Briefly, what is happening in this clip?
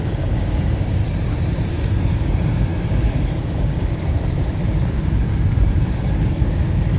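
Car driving slowly over a shingle beach, heard from inside the cabin: a steady low rumble of the engine and the tyres rolling over pebbles.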